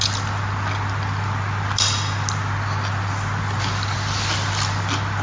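A person chewing a mouthful of food with soft mouth noises and a sharp wet click about one and a half seconds in, over a steady low hum.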